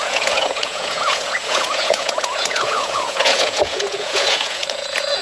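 Wild birds calling in short chirps and whistles over a steady background hiss of forest ambience, with a single sharp knock about three and a half seconds in.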